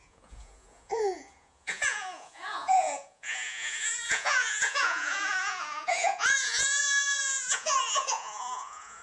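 Baby crying: a short whimper about a second in, then continuous wailing that peaks in one long high-pitched wail about two-thirds of the way through and fades out near the end. A few sharp knocks sound under the crying.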